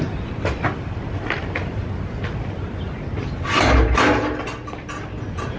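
Footsteps on concrete, then a galvanized metal tube gate swung shut, with two loud metallic clanks about three and a half seconds in.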